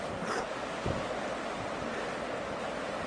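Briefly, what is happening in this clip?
Shallow river rushing over rocks and small rapids: a steady hiss of running water.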